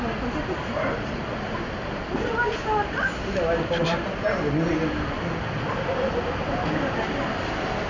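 Several people's voices talking and calling out, too indistinct to make out, over a steady low street rumble.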